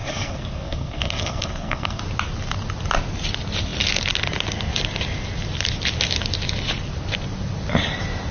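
A small printed parts bag being crinkled and torn open by hand, with a few sharp clicks among the rustling, the loudest about three seconds in.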